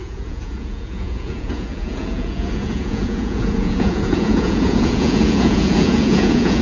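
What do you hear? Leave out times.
New York City Subway train running past on the open-cut tracks.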